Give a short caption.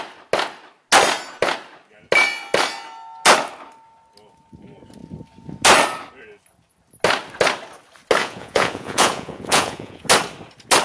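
Pistol fired at steel targets in quick pairs and short strings, with brief pauses between strings. The steel plates answer hits with a metallic clang and a short ring.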